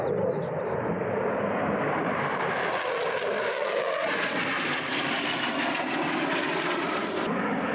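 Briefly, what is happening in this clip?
F-16 fighter's jet engine running loud at display power, a continuous roar whose whining tones slide up and down in pitch as the jet climbs and turns.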